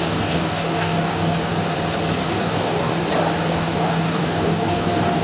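Steady mechanical hum over a constant hiss.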